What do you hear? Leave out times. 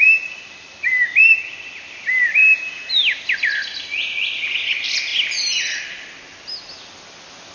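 Songbirds singing.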